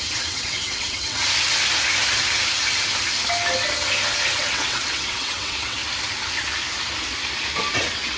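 Raw chicken pieces sizzling in hot oil in a wok, the start of frying for chicken karahi. The sizzle is a steady hiss that jumps louder about one and a half seconds in, as the rest of the chicken goes into the oil.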